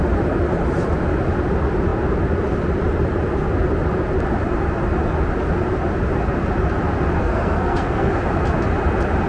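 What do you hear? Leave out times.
Steady cabin noise inside a Lufthansa Boeing 747-8 in flight: an even rush of airflow and engine noise that doesn't change, with a few faint clicks.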